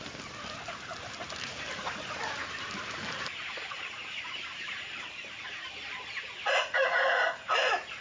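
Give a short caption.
Chickens clucking.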